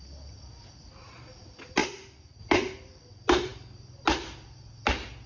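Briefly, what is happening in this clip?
Knife chopping on a cutting board.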